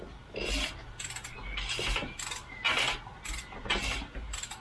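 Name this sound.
ratchet wrench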